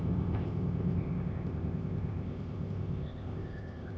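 A vehicle engine running nearby, a steady low drone that drops away about three and a half seconds in.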